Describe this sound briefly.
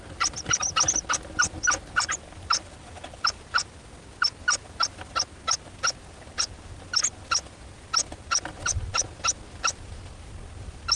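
Hoopoe chicks calling in the nest box.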